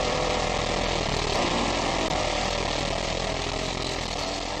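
Triumph Daytona 650's inline-four engine heard from an on-bike camera, its revs easing off and then climbing again near the end. Heavy wind rush on the microphone runs under it.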